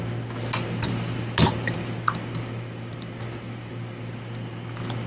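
Computer keyboard being typed on: separate keystrokes with one louder key about one and a half seconds in, then quick runs of light taps around three seconds and again near five seconds in.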